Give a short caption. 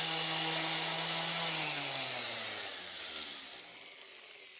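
Dexter Power 230 W random orbital sander running steadily with its disc sanding bare wood.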